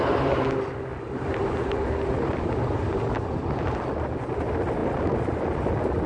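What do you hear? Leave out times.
Train running with a steady rumble.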